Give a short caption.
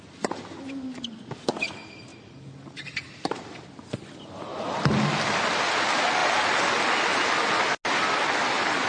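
A tennis rally.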